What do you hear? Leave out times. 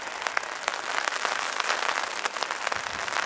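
Heavy rain falling steadily: a dense hiss of countless small drop impacts.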